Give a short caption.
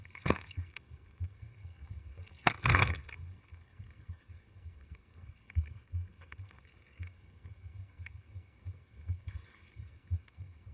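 Water splashing against a low-mounted action camera's housing in shallow water.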